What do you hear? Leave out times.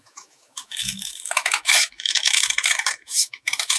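Scissors cutting through a folded sheet of paper.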